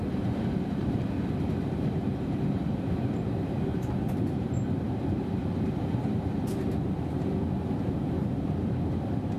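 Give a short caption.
Berlin S-Bahn electric train running along the track, heard from inside the driver's cab: a steady rolling rumble with a faint motor hum, and a few faint ticks.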